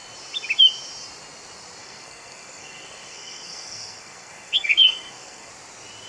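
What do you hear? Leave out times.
Sooty-headed bulbul (kutilang) used as a decoy, calling.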